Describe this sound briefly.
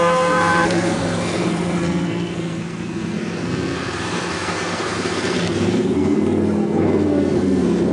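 Cars driving slowly past.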